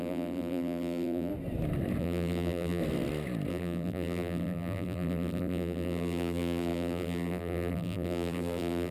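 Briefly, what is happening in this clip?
Motocross bike engine revving up and down again and again through the gears while being ridden hard on a dirt track, heard close up from an onboard camera.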